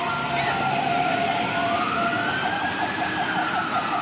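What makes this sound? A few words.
fire engine siren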